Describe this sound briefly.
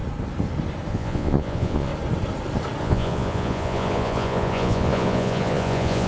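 Rx-class 4-6-0 steam locomotive and its carriages passing close by on the rails, a steady rumble with clicking wheels.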